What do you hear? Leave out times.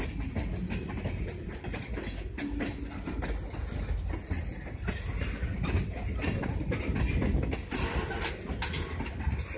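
Freight train of tank cars and covered hoppers rolling past, steel wheels clicking and clanking over the rails.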